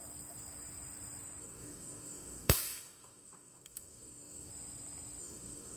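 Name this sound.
BB gun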